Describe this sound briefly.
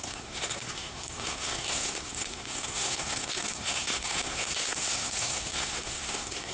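Dry twigs and leaf litter crackling and rustling as a hand pushes through the forest-floor undergrowth to pick a mushroom: irregular small snaps and crinkles.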